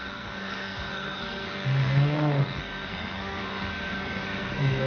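Electric pet clippers buzzing steadily as they shave a dog's fur. A short low vocal sound comes twice, about two seconds in and again near the end.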